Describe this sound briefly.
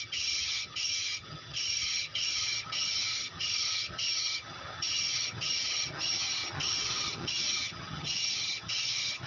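A small motor-driven grinding disc cuts the teeth of a steel hand saw, sharpening and re-forming them.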